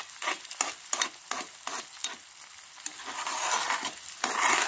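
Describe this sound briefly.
Eggs frying in oil in an aluminium pan, sizzling, as they are scrambled with a metal spoon that scrapes and clicks rapidly against the pan.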